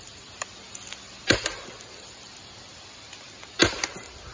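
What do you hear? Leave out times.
Steel splitting wedge being struck with a hammer to drive it into a tree stump.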